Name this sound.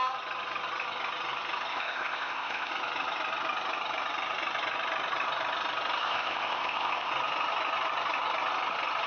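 model locomotive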